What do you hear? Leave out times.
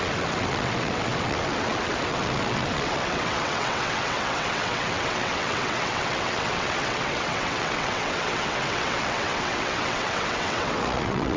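Loud, steady rush of freefall wind buffeting the camera's microphone during a skydive.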